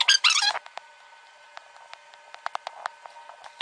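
Paper booklets and cardboard being handled: a short, loud rustle near the start, then scattered light clicks and taps as papers are lifted out of the box.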